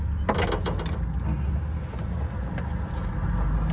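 Metal hand tools clicking and rattling in a tool bag as a pair of diagonal cutters is picked out, over a steady low rumble. The clicks come in a short cluster about half a second in and again near three seconds.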